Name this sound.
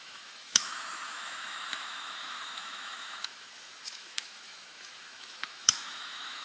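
gas torch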